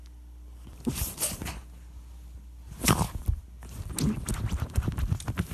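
A dog scratching and digging at bed sheets: irregular rustling scrapes of paws on fabric, coming more often in the second half.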